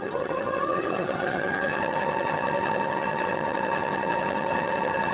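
Bernette B37 computerized sewing machine starting up and speeding up over about two seconds, then stitching steadily at an even speed, sewing a dense decorative satin-stitch pattern.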